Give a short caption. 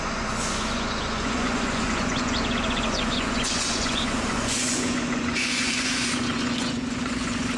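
City bus engine running steadily with a low hum as the bus moves, broken by several short hisses of compressed air from the bus's air system.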